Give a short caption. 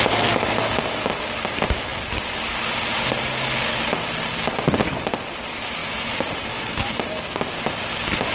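Aerial fireworks bursting.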